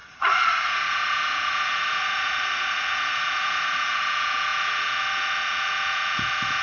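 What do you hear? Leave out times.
Sound decoder in an N gauge Class 37 model locomotive (LokSound V4) playing diesel locomotive sounds through its tiny onboard speaker.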